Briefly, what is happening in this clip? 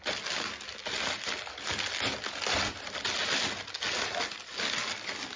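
Plastic courier mailer bag crinkling and rustling as it is handled and pulled open, with a few sharp, louder crackles.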